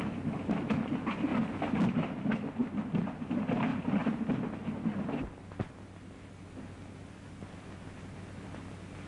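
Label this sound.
rumbling noise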